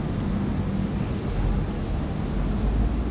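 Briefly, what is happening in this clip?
Busy city street ambience: a steady low rumble of road traffic with engines running.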